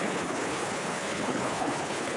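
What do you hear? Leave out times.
Low, wide river waterfall and rapids: a high volume of water pouring over rock ledges and churning into white water, a loud, steady rush.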